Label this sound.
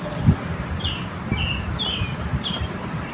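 bird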